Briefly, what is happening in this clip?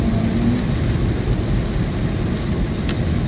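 Car driving on a rain-wet road, heard from inside the cabin: a steady low rumble of tyres and engine.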